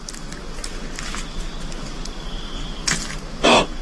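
Near-quiet night woods with faint scattered ticks, then a sharp click about three seconds in and a brief, louder rustling scuff just after it.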